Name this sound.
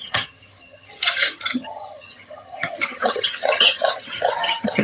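cooking pot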